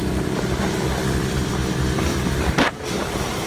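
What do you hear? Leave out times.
V-twin cruiser motorcycle engines revving and running under throttle.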